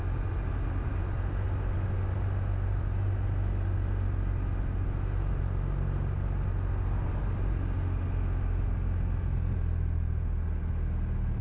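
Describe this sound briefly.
Steady, low drone of a motor vehicle, running evenly throughout.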